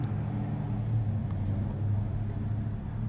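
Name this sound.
machine hum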